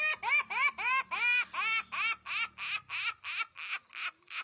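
A person's exaggerated comic sobbing: a rapid run of pitched wailing sobs, about three or four a second, each rising and falling in pitch, growing fainter toward the end.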